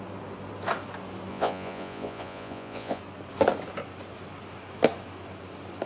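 A pastry brush being worked in a plastic tub of butter: scattered light knocks and clicks, about half a dozen, the sharpest about five seconds in, over a steady low hum.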